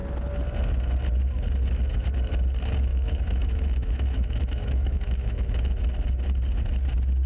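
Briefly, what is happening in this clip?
Lamborghini Gallardo Spyder's V10 engine accelerating hard.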